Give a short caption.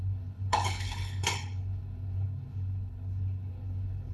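Metal spoon clinking against a ceramic plate and bowl while ingredients are spooned out.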